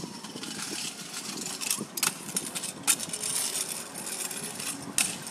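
Kick scooter rolling over asphalt, with about four sharp metallic clacks of the scooter deck hitting the road. A car passes at the start, its pitch falling as it goes by.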